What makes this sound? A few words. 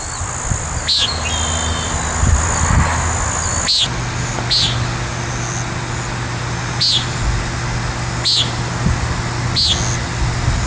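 nighthawk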